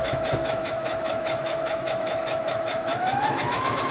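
Electric sewing machine running and stitching a seam, its motor whine steady at first and then rising in pitch about three seconds in as it speeds up.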